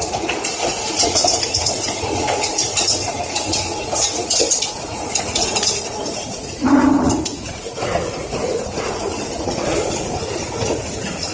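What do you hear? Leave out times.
Jujube (red date) paste machine running.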